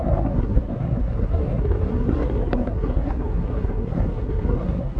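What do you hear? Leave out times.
Ford Mustang engine driving at highway speed.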